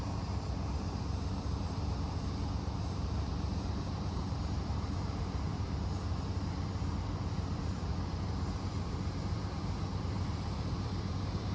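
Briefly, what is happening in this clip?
Airbus A319 jet airliner and its tow tug during pushback: a loud, steady rumble.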